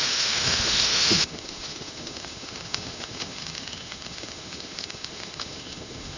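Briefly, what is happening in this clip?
Pork steaks sizzling on a wire grill grate over campfire coals, a steady hiss that breaks off and resumes at cuts.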